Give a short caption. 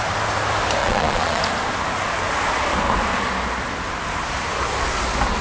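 Winter street ambience: steady wind noise on the microphone over a low rumble of car traffic.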